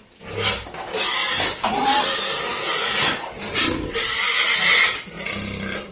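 Pigs in their pens squealing and grunting in a series of loud, repeated calls.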